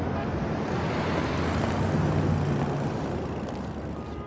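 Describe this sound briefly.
City street traffic ambience.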